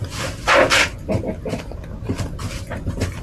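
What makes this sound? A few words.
chickens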